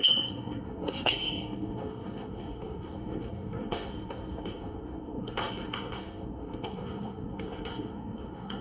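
Dog at play with a rubber chew toy: two short, high squeaks about a second apart near the start, then a few faint taps and clicks.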